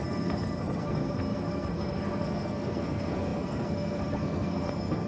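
Bell OH-58 helicopter in steady flight, heard from inside the cabin: the turbine engine and rotor make a dense, even rumble, with a steady turbine whine of several high tones on top.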